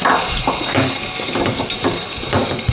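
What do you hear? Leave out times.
Metal clinks and knocks as a dial indicator on its stand and hand tools are set against a crankshaft on a crankshaft grinding machine.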